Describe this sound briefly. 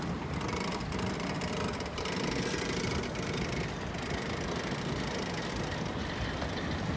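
A line of cars and pickup trucks driving past on a dirt road: a steady mix of engines running and tyre noise.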